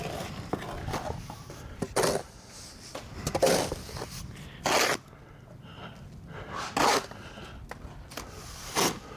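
Steel plastering trowels scraping wet stucco base coat off a mortar board and hawk and spreading it onto a wall, in short, harsh scrapes every second or two.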